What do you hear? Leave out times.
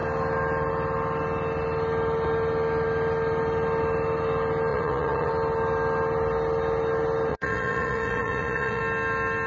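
Steady machine hum of several held tones at unchanging pitch.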